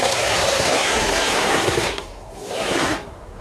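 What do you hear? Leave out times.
Fleischmann HO scale Plan V model electric train running on the track.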